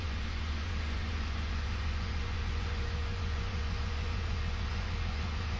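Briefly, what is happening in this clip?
24-valve Cummins inline-six turbodiesel with a VP44 injection pump idling steadily just after starting.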